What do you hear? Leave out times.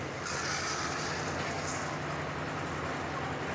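An engine runs steadily at an even pitch.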